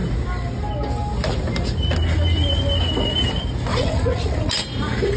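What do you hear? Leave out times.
Metal clicks and clanks from a capsule toy vending machine's coin mechanism and prize-chute flap as a capsule is dispensed and taken out.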